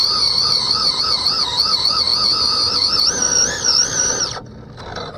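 Team Associated DR10 RC drag car held back by its rear end under throttle, its drivetrain and spinning wheels giving a loud, high whine that wavers up and down in pitch. The whine stops abruptly about four and a half seconds in, followed by a brief falling tone.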